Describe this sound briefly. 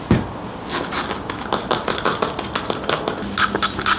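A thin wooden stick stirs a thick paste of forge lubricant in a tin can, scraping and clicking against the metal sides and bottom.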